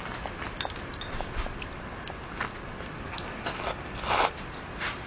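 Someone eating rice noodles in broth: chewing, with small clicks of chopsticks and a ceramic spoon against the bowl, and one louder, short noisy sound about four seconds in.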